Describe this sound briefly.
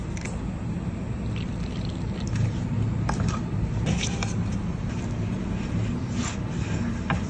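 Kitchen sounds of mixing dumpling dough in a glass baking dish.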